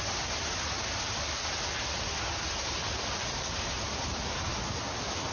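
Chicken pieces sizzling steadily on a hot Blackstone flat-top griddle, with a few faint scrapes of a metal spatula on the steel. A low rumble of wind on the microphone runs underneath.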